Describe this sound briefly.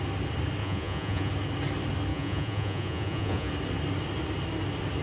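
Kitchen range hood exhaust fan running with a steady low hum.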